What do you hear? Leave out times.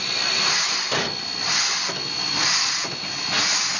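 Steam locomotive Mikado No. 3025 (a 2-8-2) heard from inside its cab.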